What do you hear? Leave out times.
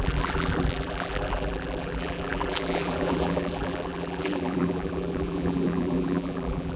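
Shallow surf washing and breaking around a wading angler, with wind buffeting the microphone. A few brief sharp ticks rise above it.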